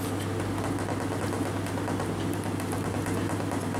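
A kitten licking and chewing meat off a knife blade, making a quick, irregular run of small clicks and smacks over a steady low hum.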